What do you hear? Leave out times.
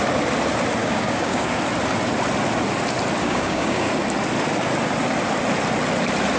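Swollen, muddy Amu Darya floodwater rushing and churning in standing waves along the bank: a steady rushing of fast water.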